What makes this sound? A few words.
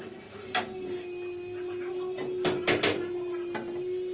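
electric drill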